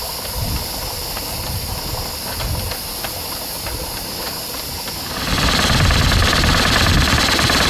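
Stuart Models steam beam engine running slowly, with a soft steam hiss and faint regular exhaust beats. About five and a half seconds in it picks up speed, and the hiss gets louder with a fast, even beat running through it.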